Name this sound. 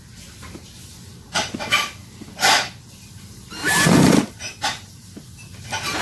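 dog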